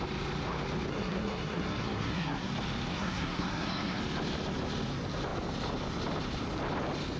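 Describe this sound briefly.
Bajaj Pulsar NS200's single-cylinder engine running under way, with wind buffeting the microphone.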